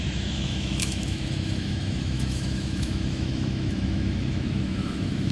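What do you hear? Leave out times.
A steady low rumble.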